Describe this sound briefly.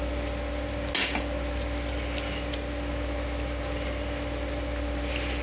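A steady low machine hum holding two even tones.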